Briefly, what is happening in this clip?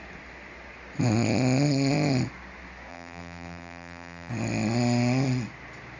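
A person asleep and snoring.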